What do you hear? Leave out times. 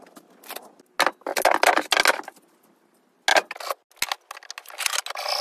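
Scattered clicks, taps and light scraping from hands handling tools and wooden handle scales.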